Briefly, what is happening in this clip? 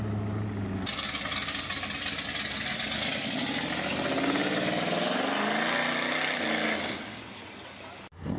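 American V8 engines revving and accelerating, in three short cuts. First a C5 Chevrolet Corvette pulls away with its V8 rising and falling in pitch.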